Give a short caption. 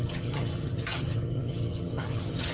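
Room tone: a steady low hum with a few faint clicks and taps scattered through it.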